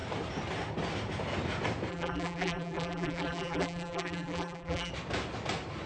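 Wheels of a moving passenger train clattering over rail joints close beside a line of open freight wagons on the next track: a dense, uneven clickety-clack over a steady running rumble.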